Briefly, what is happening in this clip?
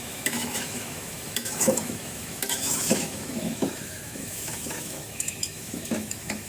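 A metal spatula stirring and scraping leafy greens frying in a wok, with steady sizzling and knocks of the spatula against the pan.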